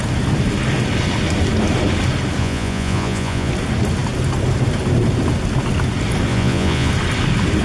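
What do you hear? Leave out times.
Steady rain falling during a thunderstorm, with thunder rumbling low underneath.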